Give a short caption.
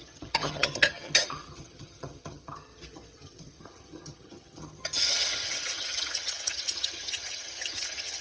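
A ladle clicks against a steel pressure cooker while whole spices are stirred in hot oil.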